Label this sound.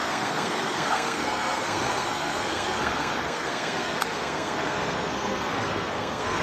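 paddle steamer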